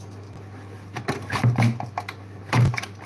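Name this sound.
kitchen utensils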